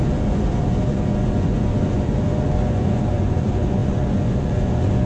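Sightseeing boat's engine running steadily: a constant low drone with a fainter steady higher tone over it.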